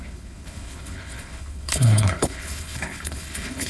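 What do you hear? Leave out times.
Paper and cardboard cut-outs being handled and set down on a worktable: faint rustles and light ticks over a steady low hum.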